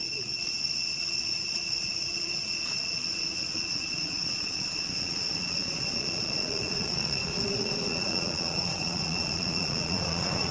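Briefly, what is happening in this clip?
A steady, high-pitched insect chorus drones without a break.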